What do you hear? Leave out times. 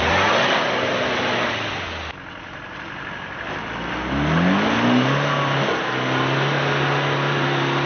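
Off-road 4x4 engines revving as the vehicles push through deep mud, one vehicle after another with abrupt cuts between them. The engine pitch climbs and holds, dips and rises again.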